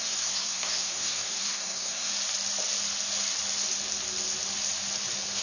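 Finely chopped onions sizzling steadily in hot oil in a non-stick kadai while being stirred with a silicone spatula, with a few faint taps of the spatula against the pan.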